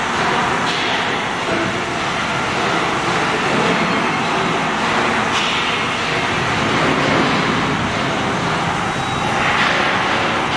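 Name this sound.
engine room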